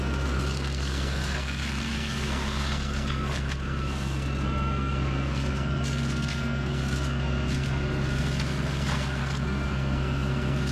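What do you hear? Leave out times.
John Deere 60G compact excavator running a Baumalight brush mulcher head.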